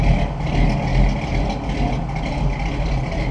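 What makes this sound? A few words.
car exhaust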